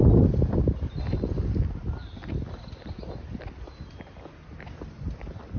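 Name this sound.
footsteps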